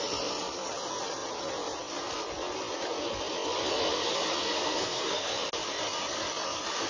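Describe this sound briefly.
Small electric motor and geared drivetrain of a 1/10-scale RC Jeep Cherokee crawler whirring steadily as it drives over a dirt trail.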